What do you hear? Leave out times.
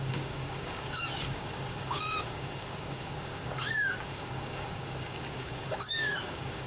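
Bengal kittens meowing for their mother.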